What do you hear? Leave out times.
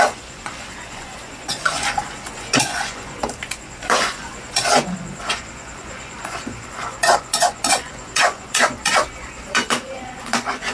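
Spatula stirring and turning chicken pieces in a frying pan on a gas stove.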